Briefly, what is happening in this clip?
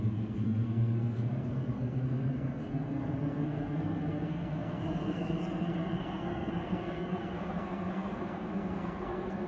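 Elizabeth line Class 345 train pulling out of an underground platform, its motors rising slowly in pitch as it speeds up, over a steady rumble.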